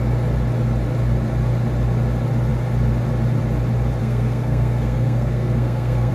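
Steady electric hum of reef aquarium pumps, with a low throb underneath that pulses about twice a second.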